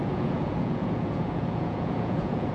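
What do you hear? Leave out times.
Scania P410 truck driving at a steady speed: a constant engine drone with a faint steady hum over road and tyre noise.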